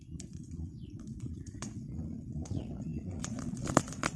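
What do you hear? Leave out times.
Open fire crackling as corn cobs roast over it.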